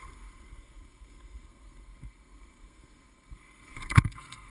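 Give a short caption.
Snowboard sliding over packed snow, a scraping hiss that fades early as the rider slows to a stop.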